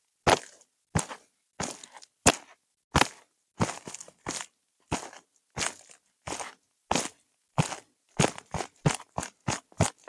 Sound effects > Other
Incredibly crunchy sounding earthy footsteps, completely for use both personal and commercial! (altho i have my doubts that any credible company would use a sound from me lol) Fun fact!
gravel, walking, earth, brush, trail, steps, crunchy, grass, walk, fake, crunch, foley, dirt, step, footsteps, boots